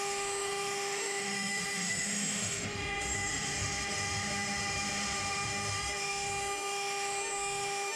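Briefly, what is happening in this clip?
CNC router spindle and end mill milling 10 mm aluminium plate: a steady high machining whine of several held tones over a hiss.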